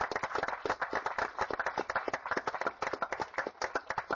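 Audience applauding: many people clapping at once, with sharp single claps from seats close by standing out.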